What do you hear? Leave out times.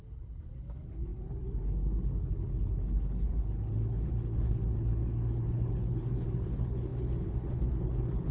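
Car pulling away.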